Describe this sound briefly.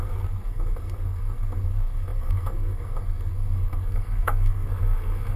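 Car driving fast on packed snow, heard through a camera mounted on the outside of the body: heavy wind buffeting on the microphone over a low rumble from the tyres.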